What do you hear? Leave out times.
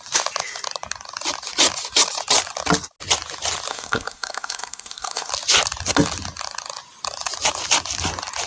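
A large knife cutting and shaving the thick, spiky rind off a whole jackfruit: repeated crunching cuts and scrapes with many sharp clicks.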